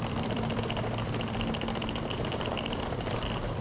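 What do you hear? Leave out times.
New York City subway E train running, heard from inside the car: a steady rumble with a constant low hum.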